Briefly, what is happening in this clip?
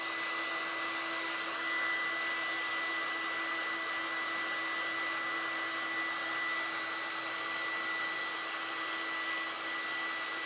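Handheld hair dryer running steadily, a rush of air with a high whine, blowing on fresh paint to dry it.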